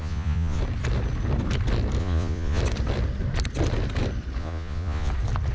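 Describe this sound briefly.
Mountain bike ridden over a rough dirt trail: the bike rattles and clicks over the ground, many sharp knocks in quick succession, over a steady low rumble.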